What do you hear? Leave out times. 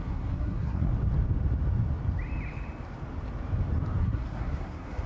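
Wind buffeting an outdoor camera microphone, a steady low rumble with no distinct events.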